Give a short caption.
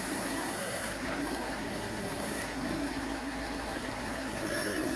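Mini excavator's diesel engine running steadily, heard from the cab, with a hydraulic whine that comes and goes as the arm and bucket dig and dump soil. There are a few brief knocks as the bucket works.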